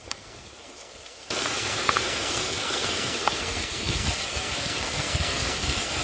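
Soapy wash water draining out of a plastic tub through a plastic ball valve at its base. The flow starts suddenly about one and a half seconds in and then runs steadily.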